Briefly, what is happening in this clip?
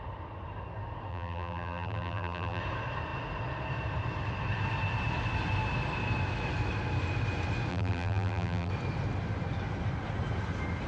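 Container freight train approaching and rolling past.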